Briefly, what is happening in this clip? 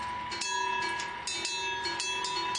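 Japanese railway level-crossing alarm ringing with a fast, even beat, stumbling out of rhythm briefly a couple of times, but it keeps on ringing.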